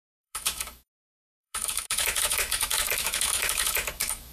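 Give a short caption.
Typing on a computer keyboard.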